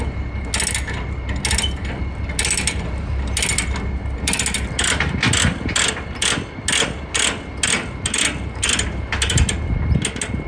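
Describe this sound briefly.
Ratchet chain binder being cranked to tighten a transport chain on a trailer load.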